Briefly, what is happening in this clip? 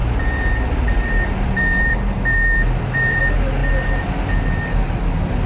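Heavy diesel engine of a Hyundai Robex 215L crawler excavator running steadily while digging.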